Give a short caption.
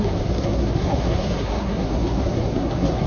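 Layered ambient mix of a washing machine running with a steady low hum, under the pouring water of a shower and rain with scattered faint drop ticks.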